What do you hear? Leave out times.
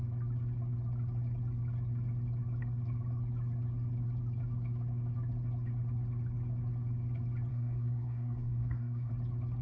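Aquarium filter running, heard underwater from inside the tank: a loud, steady low hum with a faint wash of moving water over it.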